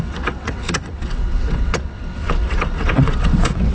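Scattered sharp clicks and taps from inside the car as the ignition key and switches are worked, over a low steady hum. The starter does not crank, because the engine harness is getting no power.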